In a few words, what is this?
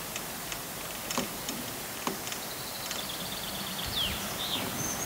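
bird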